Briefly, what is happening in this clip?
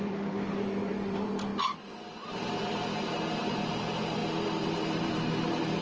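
Metal-working lathe running with a steady motor and drive hum.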